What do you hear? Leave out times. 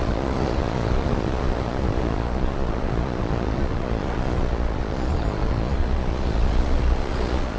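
Fast, rain-swollen river rushing, a loud, steady roar of water with a deep rumble.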